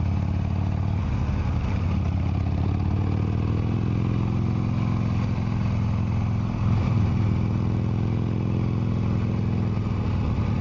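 Harley-Davidson Sportster's V-twin engine running under way through winding corners. Its note rises and falls as the throttle changes, with a brief louder surge about seven seconds in.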